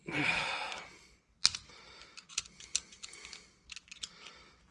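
Small metal hand tool clicking and scraping at the little square key that locks the axle nut in the rear axle tube: a string of sharp, irregular clicks, after a short breathy rush about half a second in.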